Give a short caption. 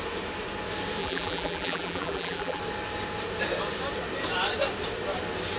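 Ship's onboard machinery running with a steady, loud drone and a thin constant tone above it.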